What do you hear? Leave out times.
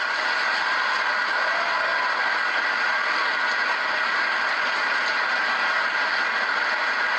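Audience applauding.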